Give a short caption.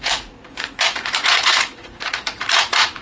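A 3x3 Rubik's cube being turned fast one-handed in a speedsolve: rapid runs of plastic clicking and clacking, in bursts with short pauses between them.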